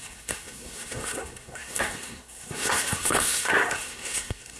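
Paper pages of a hardcover book being turned by hand: a series of soft rustles and flicks, busiest and loudest a little past the middle.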